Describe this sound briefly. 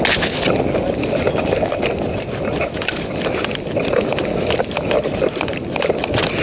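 Footsteps on a forest path and clothing and gear rustling against a body-worn camera while its wearer moves quickly.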